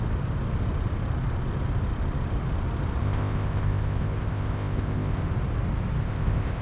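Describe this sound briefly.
Steady, loud road noise from a moving motorcycle taxi in city traffic: engine, tyre and wind rumble heaviest in the low range.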